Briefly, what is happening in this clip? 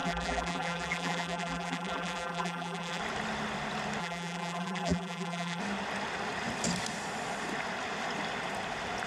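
Shallow river water rushing and gurgling over gravel.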